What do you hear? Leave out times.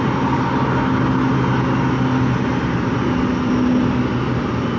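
Boeing 737-900 jet on final approach, its CFM56 turbofan engines running with a steady noise and a low hum that grows a little louder as it nears.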